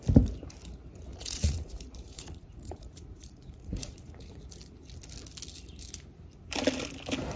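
Handling noise from a canvas tote bag and its contents: a few soft thumps as a beaded mask chain is lifted and handled, then a longer rustle of the canvas near the end as a hand reaches into the bag.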